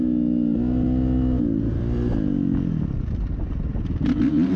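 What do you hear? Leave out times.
Kawasaki KX125 two-stroke dirt bike engine revving up and down again and again as it is ridden hard around a motocross track, shifting through the gears, heard from on board the bike.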